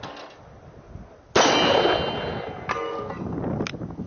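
A .44 Special round fired from a Taurus .44 Magnum revolver about one and a half seconds in, its report trailing off slowly. A steel target then clangs and rings with a metallic tone, and another sharp crack follows near the end.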